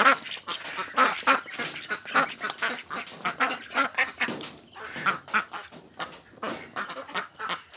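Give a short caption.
A flock of domestic ducks quacking continuously, many voices overlapping in a rapid chatter.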